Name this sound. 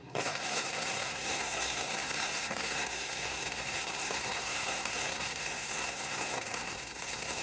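welder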